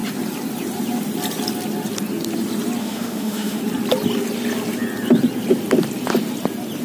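Water trickling and dripping from a cast net full of small fish as it is held up over the water. A few sharp drips and splashes land in the second half, the loudest about five seconds in.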